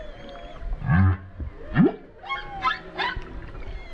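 Humpback whale calls: a series of separate cries, starting with low sweeps rising in pitch about one and two seconds in, followed by higher wavering, whistle-like cries.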